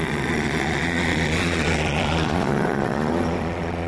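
A vehicle passing on the road, its engine and tyre noise swelling to a peak about halfway through and then fading.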